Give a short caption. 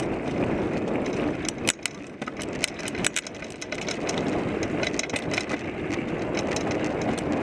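Mountain bike riding over a dirt trail, picked up by a seatpost-mounted camera: steady noise of the knobby rear tyre rolling over dirt and leaves, with constant rattles and clicks from the bike over bumps.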